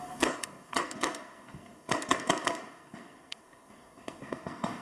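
Paintball pistol firing seven sharp pops: a single shot, then two close together, then a quick run of four about two seconds in.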